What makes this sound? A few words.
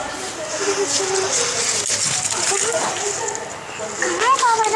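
leaves rustling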